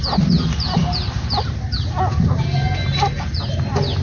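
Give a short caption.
Chickens clucking.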